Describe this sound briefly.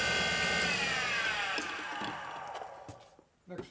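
Valve refacing machine running with a steady many-toned whine while grinding an engine valve face.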